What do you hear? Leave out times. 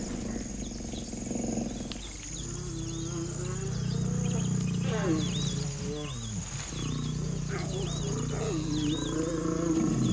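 Lions growling while mating: a deep, powerful purring rumble that comes in two long stretches.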